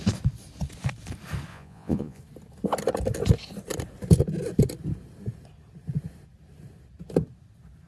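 Close handling noise: a quick run of clicks, taps and bumps for about five seconds as the phone and a toy are moved right by the microphone, then quieter, with a single knock near the end.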